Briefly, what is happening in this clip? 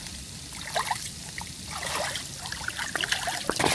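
Hands moving through shallow muddy water.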